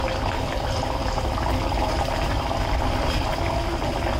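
Sabudana-and-potato tikkis deep-frying in hot oil in an iron kadhai: a faint, steady bubbling sizzle with many small crackles.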